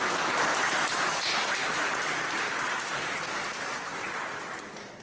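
Audience applauding in a large hall, the clapping dying away near the end.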